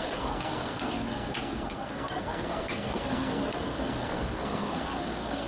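Bean sprouts sizzling on a hot flat iron griddle, with sharp clicks and scrapes of a metal spatula and tongs against the plate, several times over.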